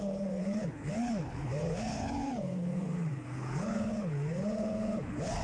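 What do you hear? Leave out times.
Small FPV quadcopter's electric motors whining.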